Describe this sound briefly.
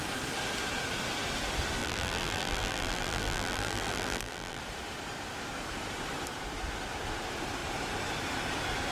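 A 12-inch gauge live steam locomotive running toward the listener with a steady rushing sound.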